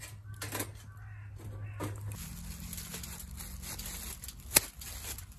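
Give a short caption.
Plastic-gloved hands shaping a raw burger patty over aluminium foil: the gloves rustle and crinkle.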